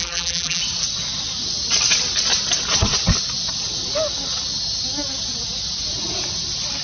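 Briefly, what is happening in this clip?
Steady, high-pitched insect chorus in forest.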